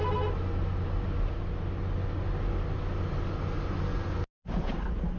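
Truck engine running with road noise, heard from inside the cab while driving. A short tone sounds at the very start, and the sound cuts out for a moment about four and a half seconds in.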